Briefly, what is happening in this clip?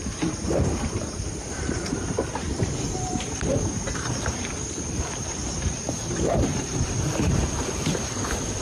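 Insects droning steadily on one high tone, with faint distant voices and scattered soft clicks.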